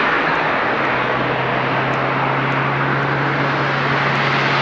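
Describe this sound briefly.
Road traffic on a busy city street: vehicles pass close by in several swells of tyre and engine noise.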